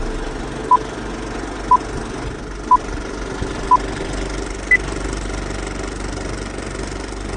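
Film-leader countdown effect: a short beep once a second, five at the same pitch, then a single higher beep about four and a half seconds in, marking the last count. Under the beeps runs a steady, rattling film-projector noise.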